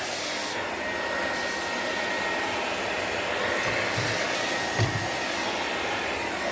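Jimmy JV85 cordless handheld vacuum cleaner running steadily with a nozzle attachment, sucking up dust.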